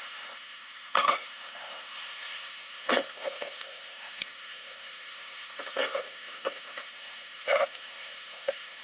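Sausages and bacon sizzling in a frying pan, a steady hiss of fat. A spatula scrapes and knocks against the pan several times; the loudest clack comes about three seconds in.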